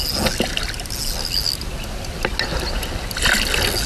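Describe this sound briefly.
River water running and trickling over a shallow riffle.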